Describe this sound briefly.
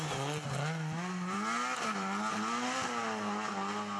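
Rally car engine revving hard as the car passes and pulls away, its pitch rising and falling several times.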